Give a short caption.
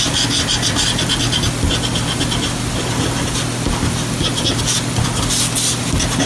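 Small pen-style eraser rubbing pencil guidelines off drawing paper in quick back-and-forth strokes, a faint dry scratching that comes in runs.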